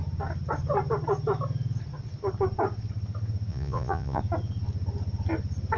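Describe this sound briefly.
A flock of four-month-old kienyeji chickens clucking softly as they feed on scattered maize grains, with many short sharp taps of beaks pecking the ground.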